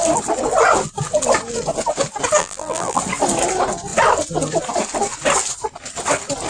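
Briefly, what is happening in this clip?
A flock of domestic hens clucking, many birds calling over one another with hardly a break.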